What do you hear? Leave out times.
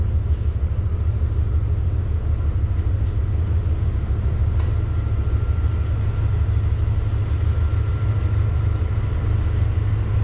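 A vehicle driving along, giving a steady low rumble of engine and road noise.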